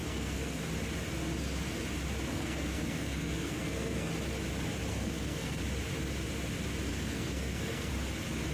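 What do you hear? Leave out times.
Steady low engine rumble with a faint steady hum.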